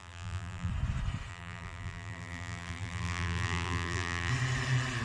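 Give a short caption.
Joyance JT10L-606QC agricultural spray drone's electric rotors humming steadily.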